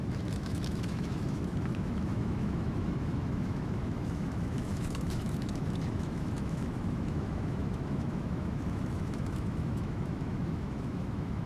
dry leaves during storm
the city, the country & me: march